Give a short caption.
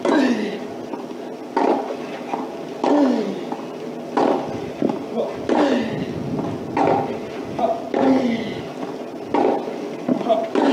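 A clay-court tennis rally.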